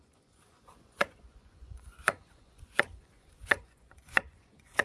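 Knife cutting pumpkin into cubes on a wooden cutting board: six sharp knocks of the blade on the board, a little under a second apart.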